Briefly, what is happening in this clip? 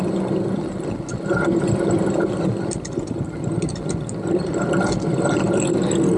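Electric bike's hub motor whining with a steady tone of several pitches, dipping and recovering in pitch a couple of times.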